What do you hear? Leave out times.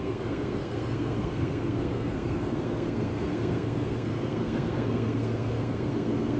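Steady running noise heard from inside an R160 subway car as the train travels through the tunnel: wheels rumbling on the rails with a constant low drone from underneath the car.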